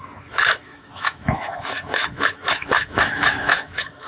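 Irregular small metal clicks and scrapes of a vape tank, an iClear XL, being screwed onto the threaded connector of a Smok Groove II box mod, with hand handling noise; most of the ticks come after about a second in.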